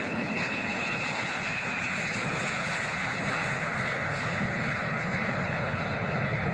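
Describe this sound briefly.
A Fokker 100's two rear-mounted Rolls-Royce Tay turbofans at takeoff thrust as the jet rolls past down the runway.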